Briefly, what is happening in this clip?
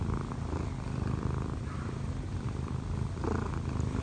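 Munchkin cat purring in a steady low rumble close to the microphone as it kneads.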